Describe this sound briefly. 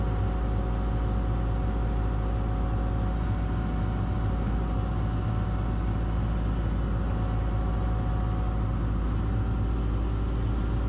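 Diesel engine of the 120 excavator running at a steady speed, a constant hum with no pauses.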